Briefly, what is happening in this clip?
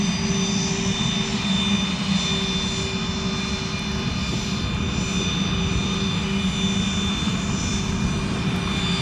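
Cessna CitationJet CJ3's twin Williams FJ44 turbofans running at taxi power, a steady jet whine with several high tones over a low hum.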